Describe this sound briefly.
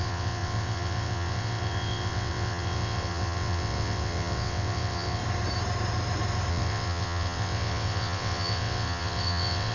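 Diesel locomotive of a freight train running steadily, a loud low rumble with a steady engine drone that slowly gets louder.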